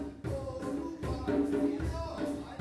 VHS, Hamm, Germany - Welcome with drums...
Yemi Ojo welcomes the guests with drums...
These recordings were made during the "Empowerment Day" of Yes-Afrika e.V. in Hamm, Germany.